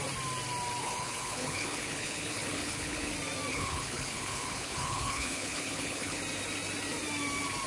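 Hoover 5464 shampoo-polisher's motor and rotating brushes running on a wet, soapy rubber mat: a steady whir over a wet scrubbing hiss, its whine slowly dipping and rising in pitch every few seconds as the machine is worked across the mat.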